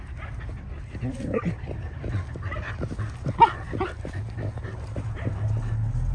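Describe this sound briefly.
Dogs at play making a few short vocal sounds over a steady low background hum.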